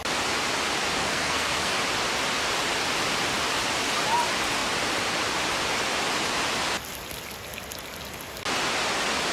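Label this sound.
frying food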